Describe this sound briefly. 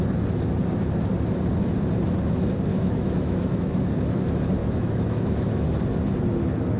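John Deere 2056 combine harvester running steadily at working speed while unloading, a constant low engine and machinery drone with even rushing noise.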